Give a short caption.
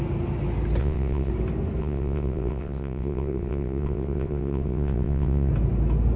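Volvo FH16 750's 16-litre straight-six diesel heard from inside the cab, running with a low rumble as the truck accelerates.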